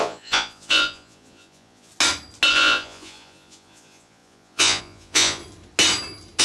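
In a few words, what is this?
hammer on anvil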